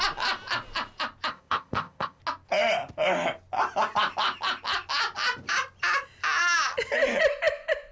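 A woman laughing hard in rapid pulses, several a second, breaking into longer, higher-pitched squeals about six and a half seconds in.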